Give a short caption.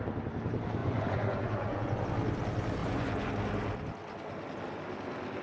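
Firefighting helicopter flying overhead, its rotor blades chopping in a fast, even beat.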